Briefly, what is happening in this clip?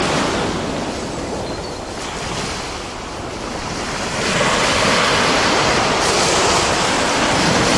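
Ocean surf: waves breaking and washing in.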